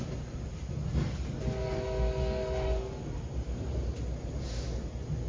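Leslie K5LA five-chime air horn of an NJ Transit PL42AC diesel locomotive, its restrictor removed, sounding for a grade crossing. It is heard from inside a coach further back in the train: one blast of about a second and a half, about one and a half seconds in, over the steady rumble of the coach running on the rails.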